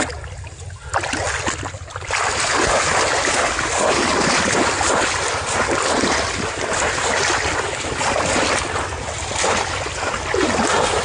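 Shallow water splashing and churning as bamboo polo fish traps are plunged into it again and again and people wade through. It grows loud about two seconds in and keeps surging.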